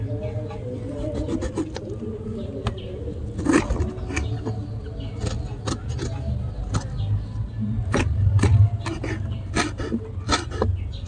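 A miniature kitchen knife slicing a small green ball eggplant on a wooden cutting board: irregular crisp clicks as the blade cuts through and meets the board, with two louder ones a little past the middle.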